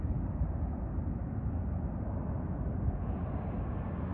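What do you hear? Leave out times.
Steady low rumble of a Delta Airbus A220-100 jet on approach, heard from a distance, mixed with wind on the microphone.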